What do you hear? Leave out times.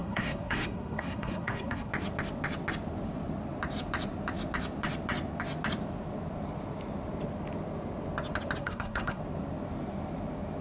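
Chalk on a blackboard: faint short taps and scratches as small arrows and lines are drawn, coming in several quick runs of strokes with pauses between.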